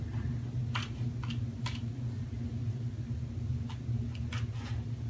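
A kitten digging in granular cat litter: short, scratchy scrapes in two bursts of about three each, over a steady low hum.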